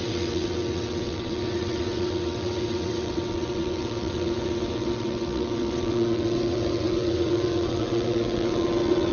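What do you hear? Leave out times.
Electric motor and hydraulic pump of a scrap metal baler running steadily, a constant hum with a held tone.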